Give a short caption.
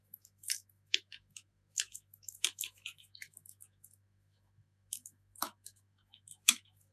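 Small clicks, taps and scratches of fingers and small tools on an opened iPhone 7's internal parts as brackets and components are handled and lifted out.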